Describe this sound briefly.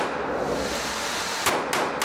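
Pistol shots at an indoor firing range: a few single shots well apart.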